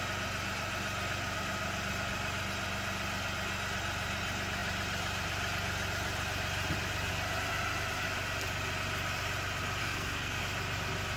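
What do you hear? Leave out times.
LS compact tractor's diesel engine running steadily at low speed while the tractor carries a heavy load on its front pallet forks.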